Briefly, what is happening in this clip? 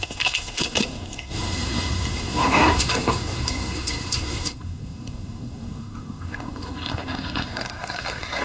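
Food being prepared in a small space.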